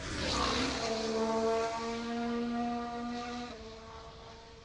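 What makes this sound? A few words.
race car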